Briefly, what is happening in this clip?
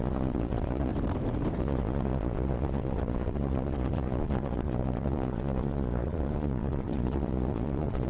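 Porsche 718 Boxster GTS at track speed: heavy wind rush on the onboard microphone.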